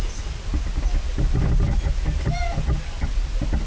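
Small hands and a marker knocking and rubbing on a cardboard box in short irregular strokes over a low rumble, with a brief squeak about two and a half seconds in.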